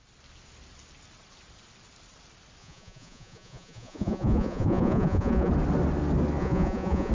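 Thunderstorm: soft steady rain, then about four seconds in a loud rumble of thunder that rolls on.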